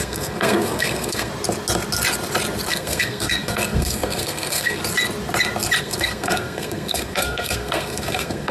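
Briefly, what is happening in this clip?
Small plastic spoon stirring dry clay mask powder and water into a paste in a glass bowl: quick scraping taps and clinks against the glass.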